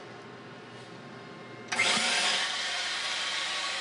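Motion-picture film printing machine running: a steady machine hum, then about halfway through a louder, steady whirring hiss sets in and holds.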